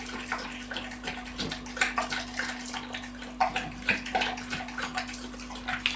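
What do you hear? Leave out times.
American pit bull terrier eating raw meat from a stainless steel bowl: quick, irregular wet chewing and smacking over a steady low hum.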